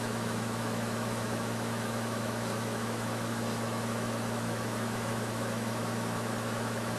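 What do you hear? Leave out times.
Steady low hum under a constant hiss: background room or equipment noise.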